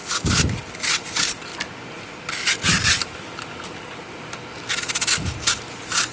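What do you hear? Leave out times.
Vegetable peeler scraping the skin off a green apple in short, faint strokes at an uneven pace, with a few soft low thumps in between.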